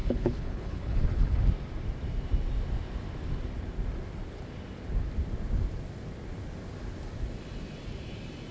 Innovation Way, North Wollongong NSW, Australia - Monday Mornings at UOW Innovation
Recording on the grass behind the UOW Innovation Campus